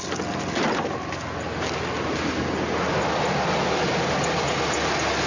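Ford F-250 pickup's engine idling steadily after being started, with a single knock about a second in.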